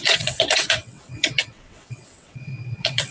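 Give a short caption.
Typing on a computer keyboard: quick runs of keystrokes with short pauses between them.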